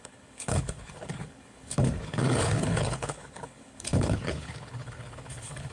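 Hand-spun Beyblade top knocking and clattering against a plastic stadium three times, then spinning with a steady low whir on the stadium floor for the last part.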